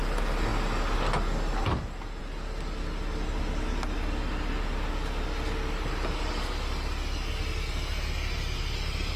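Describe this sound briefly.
Heavy rotator tow truck's diesel engine running steadily, with a string of metal knocks and clanks as the rigging is taken loose from the load.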